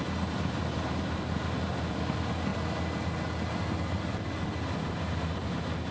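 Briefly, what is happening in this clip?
Motorcycle engine heard from the rider's seat while riding.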